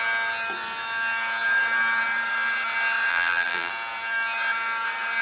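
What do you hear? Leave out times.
Metabo heat gun running steadily, its fan motor giving an even whine that swells a little in level now and then, as it heats window tint film on car side glass.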